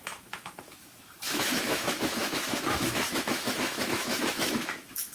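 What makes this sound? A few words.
liquid sloshing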